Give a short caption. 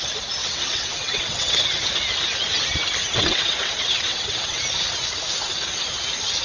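Outdoor rural ambience: many small birds chirping over a steady high hum.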